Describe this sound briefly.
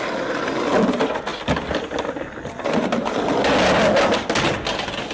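Skateboard sounds on concrete and stone.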